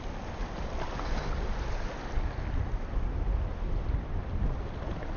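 Wind buffeting the microphone with a heavy, steady rumble, over choppy lake waves splashing against a concrete pier wall.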